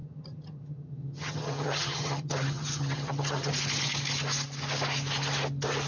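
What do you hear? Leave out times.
Compressed air hissing from an air-compressor blow gun in repeated blasts, blowing dirt and grit off a lawnmower engine.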